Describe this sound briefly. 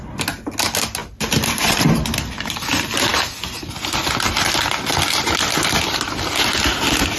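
Clicks and a clunk from a Balmuda toaster oven's drop-down door being opened.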